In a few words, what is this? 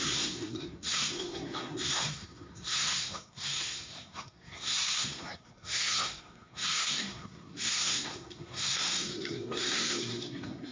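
swishing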